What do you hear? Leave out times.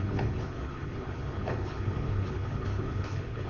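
Kitchen work sounds over a steady low hum: light taps early on.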